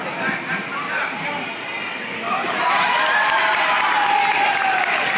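A basketball bouncing on a hardwood gym court, with voices calling out in the echoing gym; the sound gets louder about halfway through.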